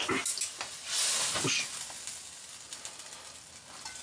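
Chopsticks and a small frying pan clicking and clinking against a pot as ramen noodles are lifted out and dished up. There is a short hissing whoosh about a second in, then only a faint hiss.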